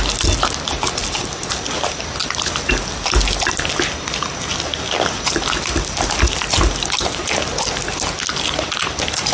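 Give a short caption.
A dog eating from a plate, close-miked: irregular crunching and clicking as it chews beef kibble mixed with pieces of sweet potato and bell pepper.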